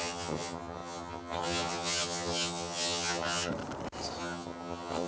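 Handling noise: scratchy rubbing and rustling as a carbon fishing pole is held and shifted on its rest and the angler's clothing moves, with a few light clicks.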